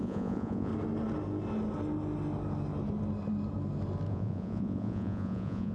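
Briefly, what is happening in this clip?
Motorboat engines running through choppy water, with waves splashing and wind buffeting the microphone.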